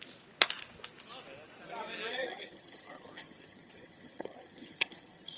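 A pitched baseball lands at home plate with one sharp, loud smack just under half a second in, followed by a few fainter clicks. Voices call out a second or so later.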